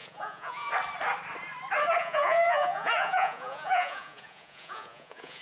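Several hunting dogs yelping and barking at once, a busy overlapping chorus that is loudest about halfway through, then fades to scattered yips.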